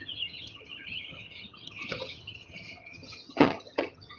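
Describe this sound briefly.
Scattered rustles, knocks and clicks from the camera and work being handled and moved about, with faint bird chirping in the background.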